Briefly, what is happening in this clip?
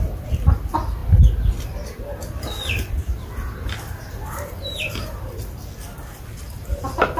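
Hands pulling a dried-out petunia and its roots out of a clay pot: faint rustling and a few dull bumps.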